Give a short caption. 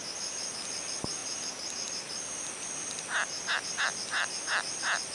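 Land hermit crab stridulating, a 'gyuu gyuu' sound made by rubbing its inner legs against the inside of its shell.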